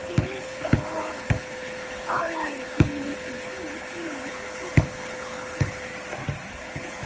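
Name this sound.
vacuum cleaner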